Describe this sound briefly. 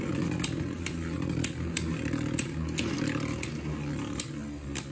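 Beyblade Burst spinning tops in a plastic stadium.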